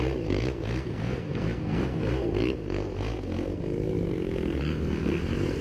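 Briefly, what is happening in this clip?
Off-road vehicle engine running under way.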